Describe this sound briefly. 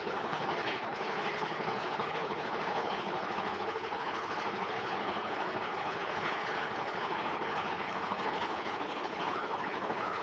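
Big Thunder Mountain Railroad mine-train roller coaster running on its track, a steady rattling clatter of the cars and wheels.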